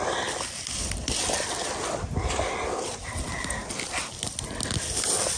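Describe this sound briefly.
Hands digging in loose, dry garden soil and handling sweet potato vines: scattered scrapes, crackles and soft knocks.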